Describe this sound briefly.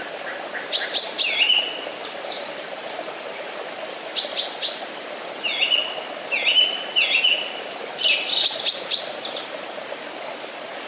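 Several songbirds chirping and calling.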